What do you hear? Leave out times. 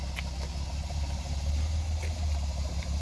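Volvo C304 (TGB13) truck engine running steadily while its hookloader arm hooks and drags a flatbed up onto the truck.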